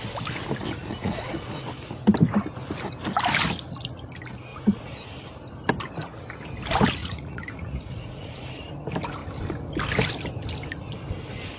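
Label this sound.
rowboat oars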